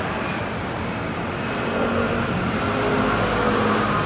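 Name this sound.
traffic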